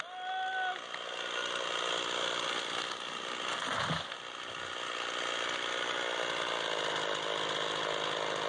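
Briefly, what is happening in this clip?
Gasoline chainsaw running at steady high revs while felling a pine.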